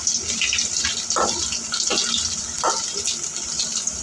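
Masala-coated cauliflower pieces deep-frying in hot oil in a kadai: a steady sizzle with scattered crackles, and a couple of louder pops.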